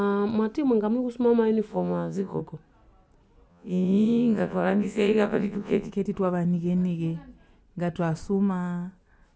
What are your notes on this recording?
Eunice Mwinde interviews a member of a VSnL group in Chinonge Ward (VSnL = Village Saving and Lending). They speak in the local language, ChiTonga. The woman describes the formation of a group of 6 women in 2014. The group entertains a collective project of sewing uniforms and then also included sewing African attire from fashion fabrics. Eunice asks her to describe how they share their work in the group and the benefits the women got from their business. Eunice enquires about the training they received via Zubo workshops to built up their business. The woman describes. a recording from the radio project "Women documenting women stories" with Zubo Trust. Zubo Trust is a women’s organization in Binga Zimbabwe bringing women together for self-empowerment.